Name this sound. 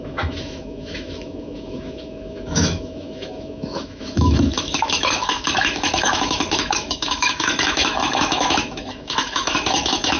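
knife chopping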